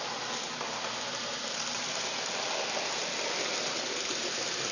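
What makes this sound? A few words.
model train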